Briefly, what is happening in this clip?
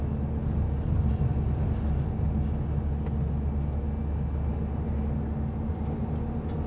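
Renault van driving along, heard from inside the cab: a steady low drone of engine and road noise.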